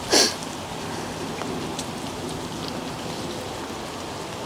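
Steady rain falling, with one brief rising swish about a third of a second in, the loudest sound.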